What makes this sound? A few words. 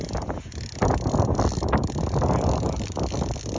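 wind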